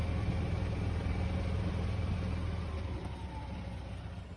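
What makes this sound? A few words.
outdoor ambience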